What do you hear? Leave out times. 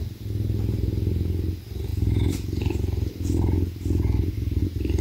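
Bobcat purring.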